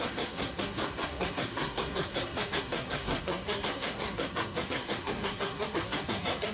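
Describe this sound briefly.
LNER A4 Pacific No. 4464 Bittern's three-cylinder steam exhaust, with loud, regular chuffs over a steam hiss as the locomotive accelerates away with its train.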